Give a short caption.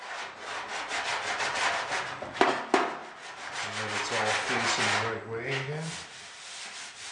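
Hand rubbing and sanding strokes across a bare steel car trunk lid during dent repair, in several bouts with short pauses.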